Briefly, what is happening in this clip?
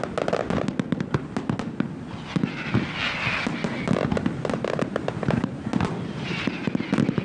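Aerial fireworks display: a dense, continuous barrage of shell bursts and crackling.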